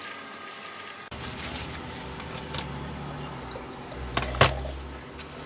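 Tap water running into a stainless steel sink as slices of raw beef are rinsed under it, with a sharp knock about four and a half seconds in.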